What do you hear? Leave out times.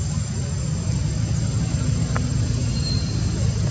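Steady low outdoor rumble with a constant high-pitched insect whine over it, and a few faint ticks.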